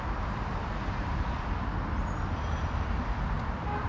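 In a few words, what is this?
traffic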